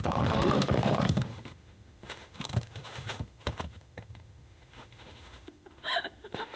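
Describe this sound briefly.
A run of close knocks.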